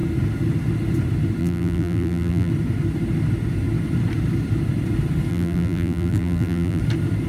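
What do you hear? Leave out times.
Steady low cabin noise of a Boeing 777-300ER in the climb, heard from a window seat behind the wing: its GE90 engines and the airflow, with a few faint steady whines above.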